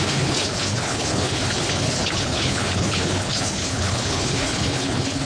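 A shower running: a steady spray of water pattering on a tiled stall. A low steady tone comes in near the end.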